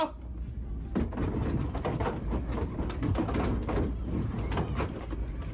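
Hard-shell suitcases knocking and rattling against each other and the shelf as they are pulled down, with a few sharp bangs and a steady clatter of handling between them.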